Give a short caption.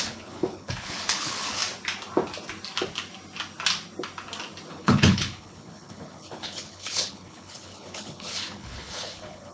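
A small travel iron sliding over a sheet of paper laid on a cardboard carrier card, a run of short papery swishes.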